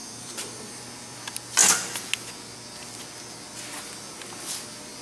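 Stainless-steel control-panel enclosure door shut with a single sharp metallic clack about one and a half seconds in, followed by a smaller click. A faint steady hum runs underneath.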